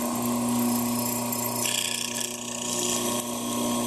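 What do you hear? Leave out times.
Felder FD250 horizontal boring machine running with a steady hum, its hollow square-chisel auger turning at 1500 rpm.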